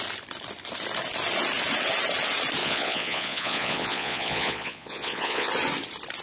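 Clear plastic wrapping around a bangle set crinkling as it is handled and pushed into its box, with two brief pauses near the end.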